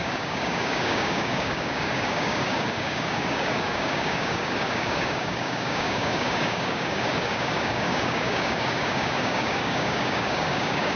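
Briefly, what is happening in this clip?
Wide river waterfall and rapids: a dense, steady rush of white water pouring over rock ledges.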